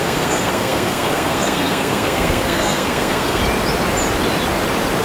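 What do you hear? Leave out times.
Steady outdoor country ambience: an even hiss of open air with faint, scattered distant bird chirps.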